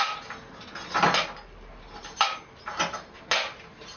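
Sharp percussive strikes at an even pace, about one a second, each with a short metallic ring.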